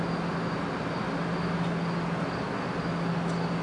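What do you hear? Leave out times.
Steady mechanical drone.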